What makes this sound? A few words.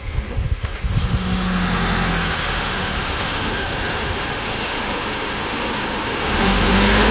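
vehicle engine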